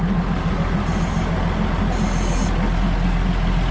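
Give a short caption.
Large diesel engine, likely the Maeklong line train's, running steadily with a low, fast throb.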